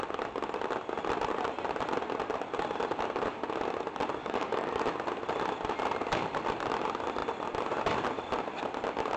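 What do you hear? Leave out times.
Fireworks display.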